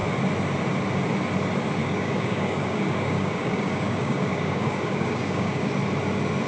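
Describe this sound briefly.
Cessna Citation's turbofan engines running at taxi power, heard inside the cabin: a steady noise with a constant mid-pitched whine.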